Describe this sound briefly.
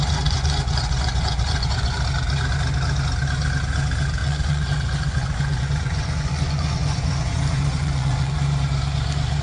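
1978 Pontiac Trans Am's V8 engine idling steadily.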